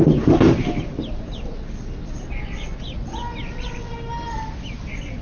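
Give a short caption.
Ducklings peeping.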